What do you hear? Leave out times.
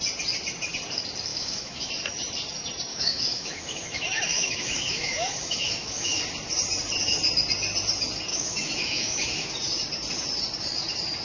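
A shrill insect chorus, high-pitched and pulsing unevenly, going on without a break.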